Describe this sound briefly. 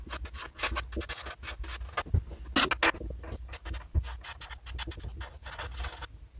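Felt-tip whiteboard marker scratching across paper in many short, irregular strokes as large letters are drawn and filled in.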